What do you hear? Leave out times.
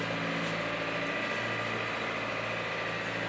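A boat engine running steadily, heard inside a sailboat's cabin as an even, low hum that does not change.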